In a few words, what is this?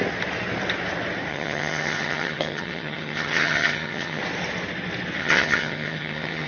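scrap metal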